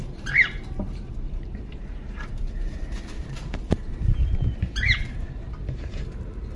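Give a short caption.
Rice being mixed with a spice marinade in a bowl, soft rustling and tapping.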